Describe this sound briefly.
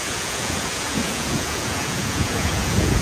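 Steady roar of a waterfall crashing into its pool.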